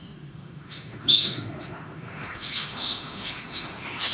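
Baby long-tailed macaque giving a string of short, high-pitched squeals and cries, the loudest about one and a half seconds in.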